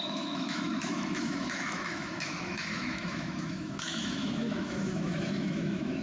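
Futsal being played in a sports hall: a steady, high whistle note cuts off under a second in, then scattered players' voices and knocks from the ball and feet, with one sharp ball strike about four seconds in.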